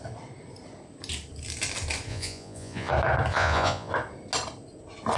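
A metal garlic press crushing a peeled garlic clove, with a loud crunching squeeze about halfway through. A couple of short sharp clicks follow near the end.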